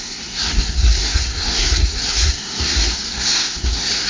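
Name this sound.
footsteps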